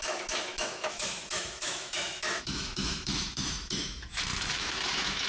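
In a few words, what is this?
hammer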